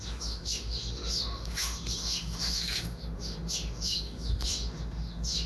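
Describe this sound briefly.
Small birds chirping busily, many short high chirps in an irregular stream, over a low steady rumble.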